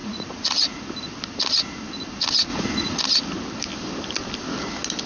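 Camera shutter firing about six times, roughly once a second, each shot a short, sharp click.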